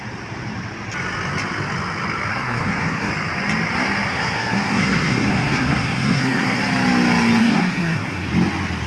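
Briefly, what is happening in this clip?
Tour bus engine running as the bus climbs toward the listener, growing steadily louder.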